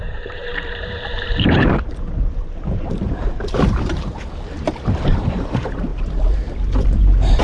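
Wind on the microphone aboard a small fishing boat at sea, with scattered knocks on the boat and a thump about one and a half seconds in; a strong gust of wind rumble near the end.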